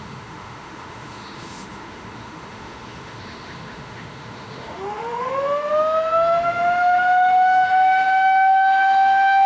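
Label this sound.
civil defense siren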